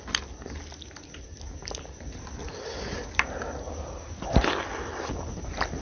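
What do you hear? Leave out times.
Close-miked eating sounds: wet chewing and lip smacking of rice and mutton curry, with many sharp mouth clicks throughout. Fingers squish and mix the rice through the curry gravy between mouthfuls.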